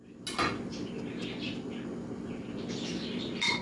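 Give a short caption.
Kitchen handling sounds: scattered clinks and knocks of utensils and a stainless steel pot over a steady low hum.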